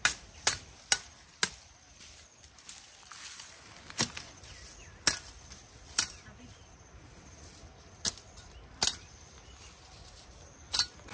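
A knife blade cutting through tall grass stalks: about ten sharp chops at irregular intervals, four in quick succession near the start.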